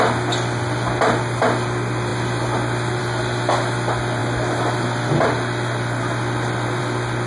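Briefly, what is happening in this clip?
Steady hum of an aquarium filter pump.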